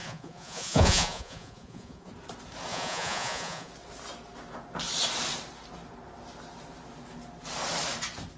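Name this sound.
thump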